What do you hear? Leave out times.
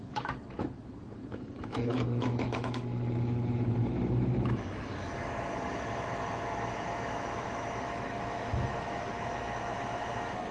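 Scattered clicks and rattles of small parts being handled.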